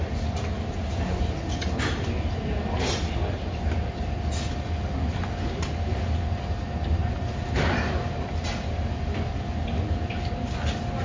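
Steady low rumble with a constant hum from room machinery, broken by scattered light clicks and knocks of eating at the table. The loudest is a sharp knock about seven and a half seconds in.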